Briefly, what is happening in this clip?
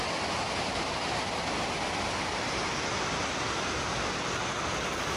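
Wind blowing across a phone's microphone: a steady rushing hiss with an uneven low buffeting underneath.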